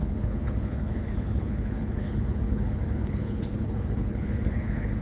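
Boat engine running steadily: a constant low rumble with a steady hum.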